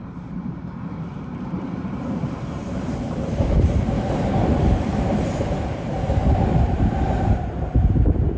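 JR West electric rapid train coming round a curve and passing close at speed without stopping. A rumble builds, then loud wheel-on-rail clatter with a steady whine runs for about five seconds and drops off sharply near the end.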